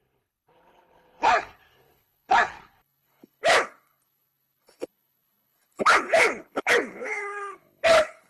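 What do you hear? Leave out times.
Angry dogs barking and growling.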